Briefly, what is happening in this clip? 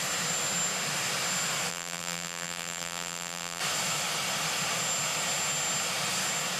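Sikorsky VH-3 Sea King (Marine One) twin turboshaft engines running steadily on the ground: an even rushing roar with a thin, high, constant turbine whine.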